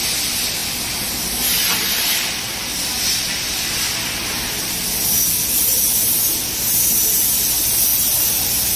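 Bus bar heat shrink tunnel machine running: a steady rushing hiss from its hot-air blower over a low, even hum of its motors.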